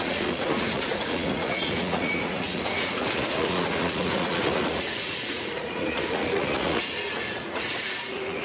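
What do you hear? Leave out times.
Loaded covered hopper cars of a freight train roll past at close range, their wheels clattering over rail joints.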